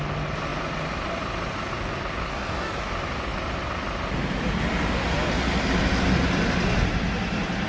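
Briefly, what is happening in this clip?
Road traffic: car and truck engines running and passing on a busy street.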